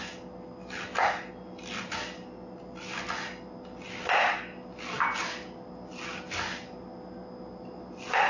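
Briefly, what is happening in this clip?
Kitchen knife chopping red cabbage on a wooden chopping board.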